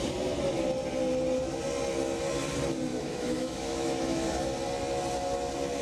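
NASCAR Xfinity #20 Toyota Camry race car doing a burnout: its V8 engine is held at high revs while the rear tyres spin, the pitch wavering and dipping briefly about two and a half seconds in before climbing again.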